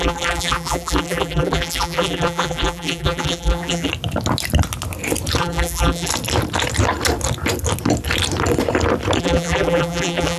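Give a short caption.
Close-miked chewing of raw roughscale sole sashimi, a steady run of wet clicks and mouth noises.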